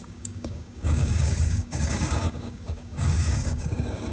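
Pencil drawing on paper: three faint stretches of scratchy sketching strokes.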